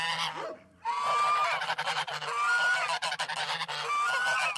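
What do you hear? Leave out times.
Several domestic geese honking over and over at close range, short calls that bend slightly upward, one after another almost without a break.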